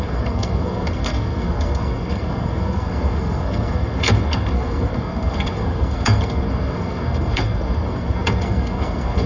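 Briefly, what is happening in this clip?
Scattered small clicks and taps of screws, a screwdriver and metal chassis parts as a cassette deck is screwed back together.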